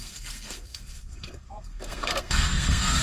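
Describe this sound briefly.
Handling clicks.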